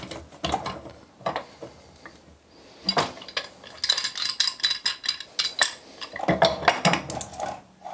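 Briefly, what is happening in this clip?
Brass pipe fittings and a pipe wrench clinking and scraping at a water heater's drain port as a new 3/4-inch brass ball-valve drain assembly is screwed in and tightened. Irregular metallic clanks throughout.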